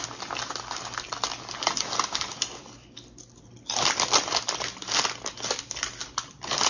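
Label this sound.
chewing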